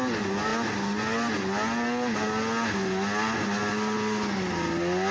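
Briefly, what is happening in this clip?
A vintage snowmobile's two-stroke engine running under the rider, its pitch rising and falling with the throttle.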